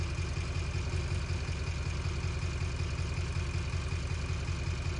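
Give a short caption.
LML Duramax 6.6 L V8 turbodiesel starting just after a fuel filter change.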